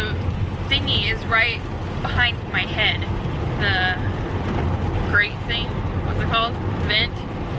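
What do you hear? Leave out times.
Steady low road and engine drone inside a moving minivan's cabin, under ongoing conversation.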